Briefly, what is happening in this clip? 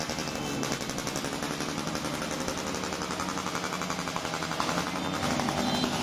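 New Year's Eve noise in the street: a loud, continuous rapid crackle.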